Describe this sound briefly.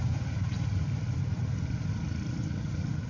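Steady low rumble of outdoor background noise, slowly getting quieter.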